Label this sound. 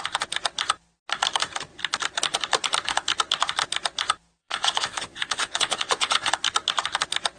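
clicking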